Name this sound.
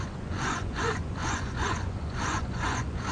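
servo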